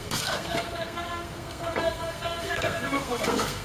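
Metal ladle and tongs clinking against a large steel pan of tteokbokki as the saucy rice cakes are scooped into a plastic takeout tray: about four sharp clinks, over a steady background hum.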